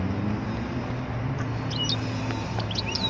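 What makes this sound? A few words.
songbird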